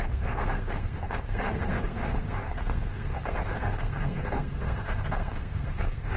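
Pastel pencil scratching over textured pastel paper in many short, quick strokes as the colour is filled in, over a low steady background hum.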